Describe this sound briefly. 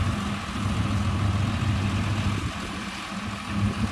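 John Deere combine harvester running under load as it cuts an oilseed crop: a steady engine drone with the noise of its header and threshing works.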